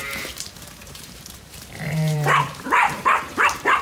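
A sheep bleats faintly at the start and again, deeper, about two seconds in. Then a dog barks quickly about six times, roughly three barks a second.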